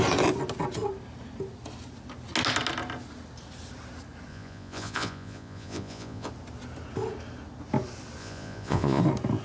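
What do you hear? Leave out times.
Rubbing and scraping on the sealed metal liner of a wooden ammunition crate, with scattered sharp knocks and clicks as it is handled.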